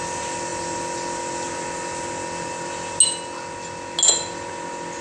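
Two light clinks of kitchenware, about a second apart, a spoon or dish knocked against glass or ceramic, over a steady background hum.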